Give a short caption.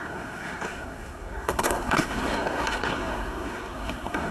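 Skateboard wheels rolling on concrete, with repeated sharp clacks of the board as tricks are popped and landed.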